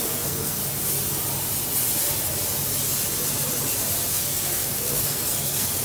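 Steady factory machinery noise: an even high-pitched hiss over a low, constant hum.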